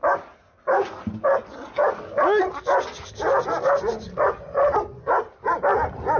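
Dogs barking and yelping in quick succession, about two to three short barks a second, as they scuffle and wrestle in a dog fight.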